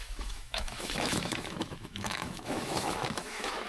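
Rustling and crackling of a bundle of dash cam wiring being handled and pulled free from behind plastic trim, with a few sharp clicks and knocks in the middle.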